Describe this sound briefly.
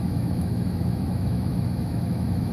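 Water hissing into a modular ice maker's mold as the fill comes on during its cycle, over a steady low hum.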